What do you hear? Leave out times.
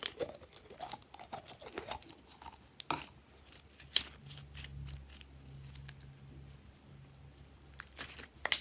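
Glossy slime being mixed and squeezed by hand, giving wet squelches and irregular sticky clicks and crackles.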